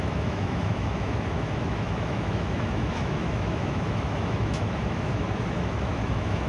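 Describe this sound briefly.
Steady cabin noise of an Embraer E175 airliner in flight: an even rumble of airflow and the two turbofan engines, heard from inside the cabin and deepest in the low end.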